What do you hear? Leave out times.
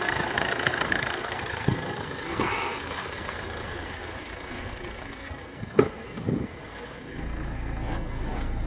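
Small Hyundai diesel engine idling steadily with the hood open.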